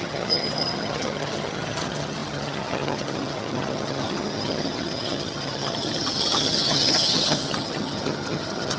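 16mm-scale narrow gauge live-steam model locomotive running on its track, with a steady hiss of steam that swells to its loudest about six to seven seconds in and then fades, and a few light clicks early on over the background noise of the hall.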